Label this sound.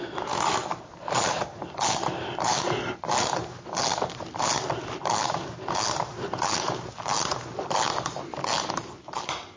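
ratchet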